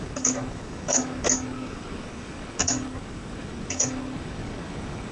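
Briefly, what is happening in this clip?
Computer mouse buttons clicking, about nine faint single clicks at uneven intervals.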